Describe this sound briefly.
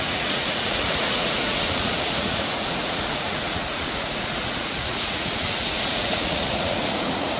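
Steady rush of running water: water pouring out of a concrete drain into a litter-strewn pool and running off across sand.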